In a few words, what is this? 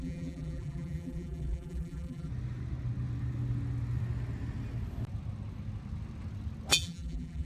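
golf club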